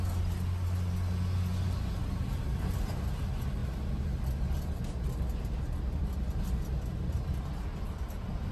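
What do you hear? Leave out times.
A van driving past close by.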